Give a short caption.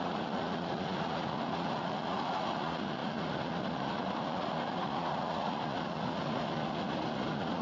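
RS-25 liquid-hydrogen/liquid-oxygen rocket engine firing at steady thrust on the test stand: a loud, even rush of noise that holds constant without any change in level or pitch.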